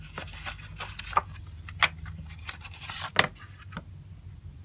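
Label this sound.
paper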